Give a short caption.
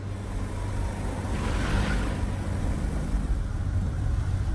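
Car engine running and road noise while driving, a steady low hum under a rushing of wind and tyres.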